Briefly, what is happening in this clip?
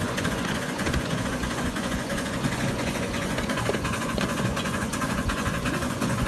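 Miniature coal-fired steam locomotive running along its track, heard from the driver's seat: a steady running rumble of engine and wheels on rail, with many small clicks and knocks.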